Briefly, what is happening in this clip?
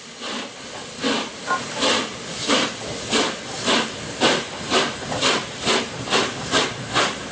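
Peppercorn A1 Pacific steam locomotive 60163 Tornado standing with a steady hiss of escaping steam.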